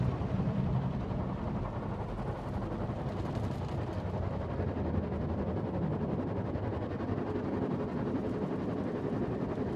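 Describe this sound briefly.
Automatic car wash heard from inside the car cabin: water spraying over the glass and body with a steady rushing noise and machinery hum.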